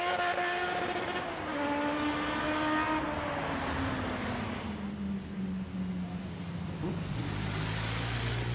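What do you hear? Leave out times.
Kawasaki Z800's inline-four engine revving hard as the motorcycle accelerates.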